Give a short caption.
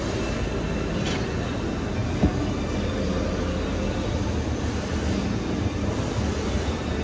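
Hydraulic leather cutting press (clicker press) running.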